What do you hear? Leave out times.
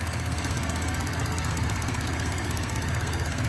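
2016 Chevrolet Colorado Z71's 3.6-litre direct-injection V6 idling steadily, recorded close under the open hood, with the constant ticking of its direct fuel injectors and valve train over the low engine rumble: the normal sound of a direct-injection engine, not a fault.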